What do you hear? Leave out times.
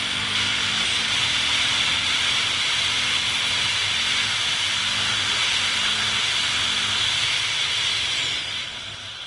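Quad (ATV) engine running hard under a loud rushing noise.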